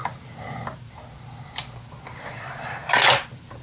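A 35mm slide viewer's slide-changing mechanism advancing to the next slide: a few faint clicks, then one short sliding clack a little after three seconds in.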